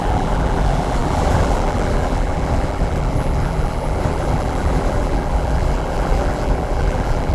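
A motorcycle cruising at road speed: steady wind rush on the microphone and road rumble, with the engine droning underneath.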